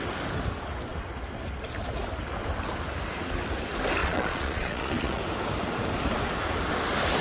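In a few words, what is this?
ocean waves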